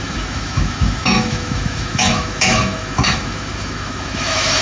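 A spatula knocks against a stainless-steel kadhai four times while spice masala is stirred, then near the end a rising sizzle starts as ground tomato purée goes into the hot masala.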